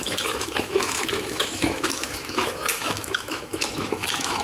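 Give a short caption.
People biting and chewing crispy fried chicken drumsticks: a steady run of small crunches, clicks and wet mouth noises.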